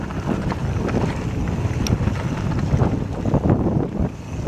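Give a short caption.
Wind buffeting the camera microphone at speed, mixed with the continuous clatter of a Mondraker Summum downhill bike rattling over rough dirt, with many small knocks and jolts.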